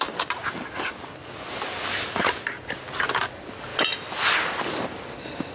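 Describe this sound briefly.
Gear being handled at a canvas haversack: a string of sharp clicks and knocks.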